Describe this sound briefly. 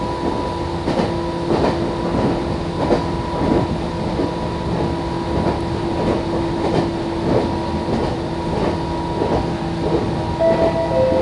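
Meitetsu electric commuter train running at steady speed, heard from inside the car: a steady whine from the motors and gears over rumble, with regular clacks of the wheels over rail joints.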